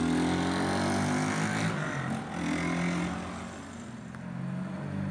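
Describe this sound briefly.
A motor vehicle passing on the street.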